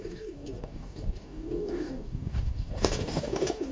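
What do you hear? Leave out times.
Domestic pigeons cooing repeatedly in low throaty calls, broken several times by short, louder rustling noises.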